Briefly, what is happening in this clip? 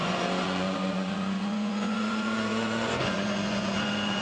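BMW S50B32 3.2-litre straight-six of an E36 M3 race car, heard from inside the cabin, pulling up through the gears with quick upshifts on its sequential gearbox.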